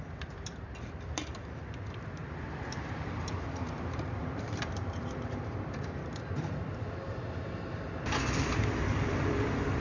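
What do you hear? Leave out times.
Small metallic clicks and rattles as wire terminals are pushed onto a window AC thermostat and the part is handled, over a steady low traffic rumble.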